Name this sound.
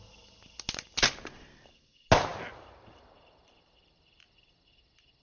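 cracks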